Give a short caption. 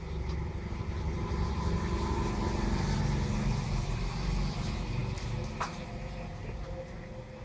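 Low steady background rumble with a couple of faint clicks.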